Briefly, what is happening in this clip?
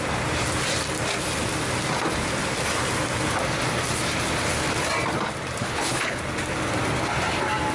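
A Korean vegetable pancake (jeon) sizzling as it fries in oil in a frying pan, with a spatula scraping and tapping against the pan.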